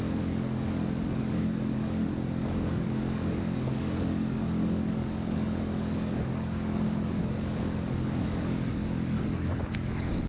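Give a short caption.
Jet ski engine running at a steady cruising throttle, a constant hum that holds its pitch, heard from the rider's seat over the hiss of water and wind.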